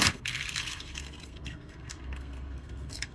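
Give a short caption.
Hard objects clinking and knocking in a string of sharp clicks.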